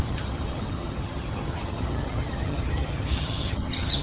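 Outdoor ambience: small birds chirping a few times in the second half over a steady low rumble.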